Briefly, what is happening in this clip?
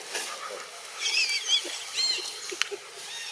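Two short, high-pitched animal calls with a wavering pitch.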